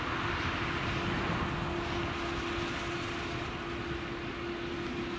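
Claas Jaguar 970 forage harvester's V8 engine and chopper running steadily while chopping sorghum, mixed with the tractor pulling the trailer alongside: a steady hum with a rushing noise above it. A short chirp is heard near the end.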